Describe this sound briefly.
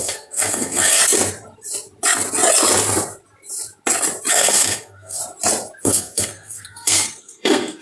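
Steel spoon scraping and clinking against a stainless-steel bowl as dry flour is stirred together, in irregular strokes.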